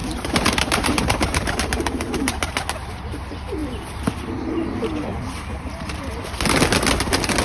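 A flock of domestic pigeons cooing, low wavering calls through the middle. Bursts of rapid clattering come at the start and again in the last two seconds.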